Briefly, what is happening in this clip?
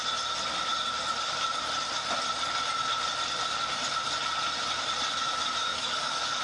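Farm tractor engines and a front-mounted field implement running steadily through stony ground, with a constant high whine over the engine noise.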